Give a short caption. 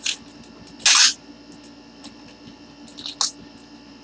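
Scattered small clicks and ticks.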